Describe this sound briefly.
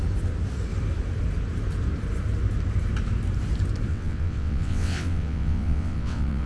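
Outdoor city street ambience: a steady low rumble of road traffic, with a few sharp clicks scattered through it.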